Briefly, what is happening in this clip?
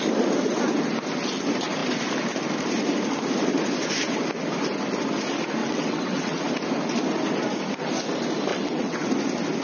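Engine-driven construction machinery running steadily during a concrete slab pour, a dense continuous rumble with no clear rhythm.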